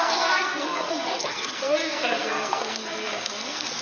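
Children's voices talking and calling over one another, a busy overlapping chatter.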